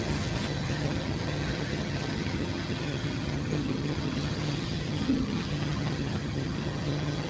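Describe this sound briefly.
Freight cars of a passing Florida East Coast Railway train rolling by close up: a steady rumble of steel wheels on rail with a clickety-clack over the joints.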